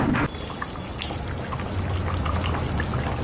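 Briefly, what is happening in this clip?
Thick chicken gravy simmering in a pot over a wood fire: soft bubbling with scattered small pops and crackles.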